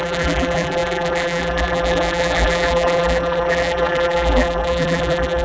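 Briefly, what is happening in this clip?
The diesel engine of a DB class 363 shunting locomotive runs steadily as it moves a coupled electric locomotive, giving a continuous drone with a deep rumble.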